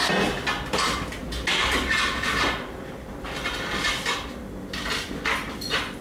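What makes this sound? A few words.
furniture moving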